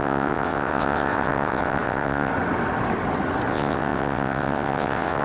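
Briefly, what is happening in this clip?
Steady outdoor background noise at the nest-cam microphone.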